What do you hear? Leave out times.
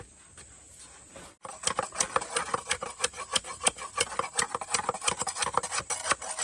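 Fast, repeated scraping strokes on wood.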